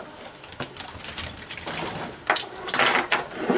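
A bottle opener prying the crown cap off a glass beer bottle: small metal clicks and scrapes, with a louder clatter about three seconds in as the cap comes off.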